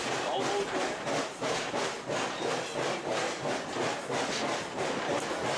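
Exhaust of 1916 2-6-2 Prairie-type steam locomotive No. 4 chuffing steadily, about three beats a second, as it pulls the train.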